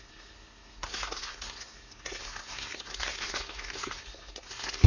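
Piranhas feeding at the water's surface: a rapid crackle of small splashes that starts about a second in. A single dull thump near the end.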